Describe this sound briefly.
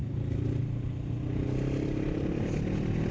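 Honda CB500F motorcycle's parallel-twin engine pulling under acceleration.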